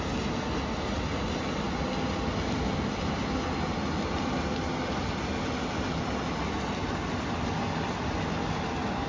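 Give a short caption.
John Deere tractor engine running steadily, heard from inside the cab.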